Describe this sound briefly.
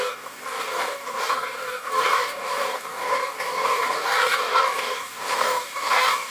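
A homemade computer-fan magnetic stir plate at full speed, churning 1000 mL of water in a glass beaker into a deep vortex.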